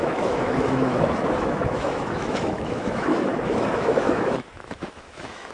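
River water welling up through an open hole in frozen river ice, gurgling and rushing steadily around a small ice 'volcano', with some wind on the microphone. It cuts off abruptly about four and a half seconds in.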